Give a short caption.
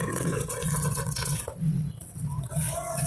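Starchy water trickling and dripping into a bowl as grated potato is wrung out by hand in a cotton cloth, faint and irregular.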